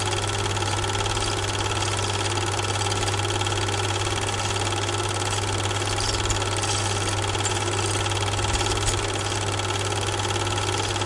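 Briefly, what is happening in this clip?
Super 8 film projector running steadily through the transfer. The film itself is silent, so the trains on screen are not heard.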